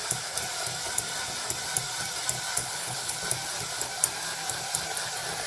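LEGO Technic chain-driven CVT running under its electric motor: a faint, steady motor whir with light clicks from the plastic chain links over the wheels, about three or four a second.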